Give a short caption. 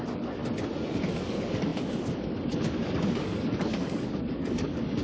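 Moving passenger train heard from inside the carriage: a steady rumble with a running clatter of the wheels over the rails.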